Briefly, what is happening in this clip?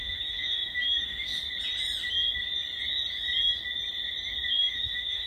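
Chorus of Bermuda tree frogs (whistling frogs) calling continuously in a steady high shrill of overlapping whistles.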